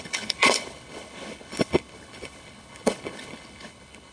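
A few short, sharp crackling clicks of a toddler handling and eating animal crackers, the loudest just under a second in and another about three seconds in.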